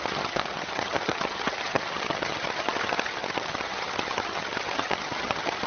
Soundscapes > Nature
Rain drips onto the tent roof during the night.